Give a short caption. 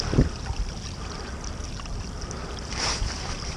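Stand-up paddle strokes: the blade dipping and pulling through calm water in a few swishes.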